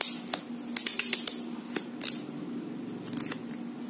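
Fingernail scratching and picking at the seal sticker on a small cardboard box: bursts of short, sharp scratches, thinning out about halfway through.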